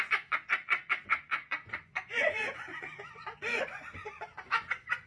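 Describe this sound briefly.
A man laughing hysterically: a rapid, high-pitched cackle in long fits.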